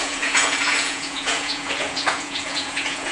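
Water moving in an aluminium pot of soaking glutinous rice, with a few light knocks of the pot, over a steady low hum.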